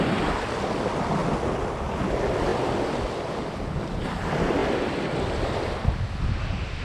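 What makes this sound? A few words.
waves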